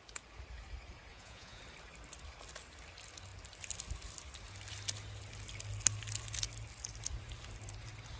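Soft wet squishing and scattered small clicks of boiled cow's-head meat being pulled off the bones by gloved hands, over a faint low rumble.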